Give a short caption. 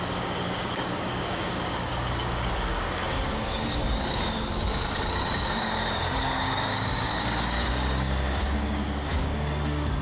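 Heavy diesel truck engine idling steadily.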